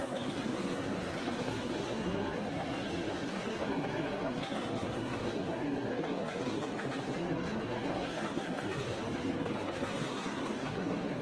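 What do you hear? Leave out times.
Railroad cars rolling past at a steady speed, steel wheels on the rails making a loud, even rush.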